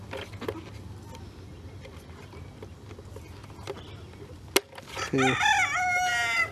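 A rooster crowing once, loud, for about a second and a half near the end. Just before it comes a sharp click as a tab on the plastic fuel pump cage snaps into place.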